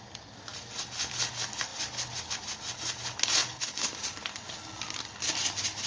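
Strawberry jelly powder poured from a plastic packet into a steel pot of heating water, then a metal spoon stirring and scraping against the pot. Quick, light, irregular ticks and scrapes come in clusters, over a faint low hum.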